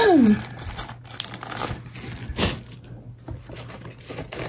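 A short vocal sound sliding down in pitch at the very start, then irregular crinkling and rustling of a plastic zip bag and paper packaging being handled.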